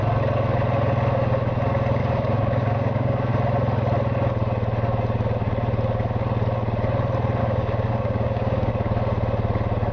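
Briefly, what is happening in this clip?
Quad (ATV) engine running steadily at low speed on a dirt trail.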